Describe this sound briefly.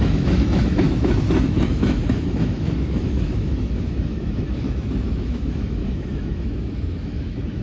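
Freight cars (covered hoppers, a tank car, a boxcar) rolling past close by. Their steel wheels make a steady low rumble with clickety-clack over the rail joints.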